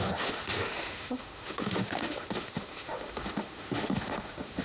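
Great Danes pawing at and chewing a cardboard shipping box: irregular cardboard scrapes, crinkles and knocks, with the dogs' footfalls on grass.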